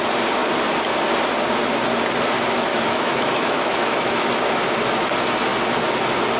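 Steady even hiss of background noise, with a few faint short clicks from a screwdriver driving screws into a freeskate's plastic deck.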